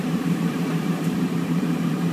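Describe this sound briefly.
Cabin drone of a de Havilland Canada DHC-6 Twin Otter, its two Pratt & Whitney PT6A turboprop engines and propellers running steadily as it descends to land.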